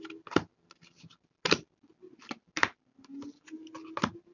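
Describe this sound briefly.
Trading cards being sorted by hand.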